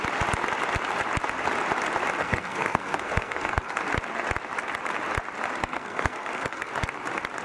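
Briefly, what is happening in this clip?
Audience applauding: many hands clapping at once in a dense, unbroken run.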